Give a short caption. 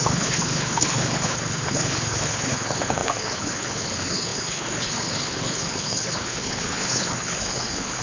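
Insects calling in a steady high-pitched drone.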